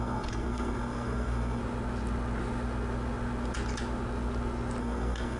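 Steady low electrical hum, with a handful of faint, light clicks and taps as a phone and small tools are handled on the bench. Two of the clicks come close together about three and a half seconds in.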